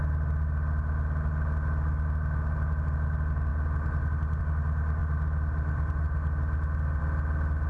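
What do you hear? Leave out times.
Single-engine light aircraft's piston engine and propeller heard from inside the cockpit.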